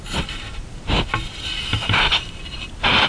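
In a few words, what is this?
animal hide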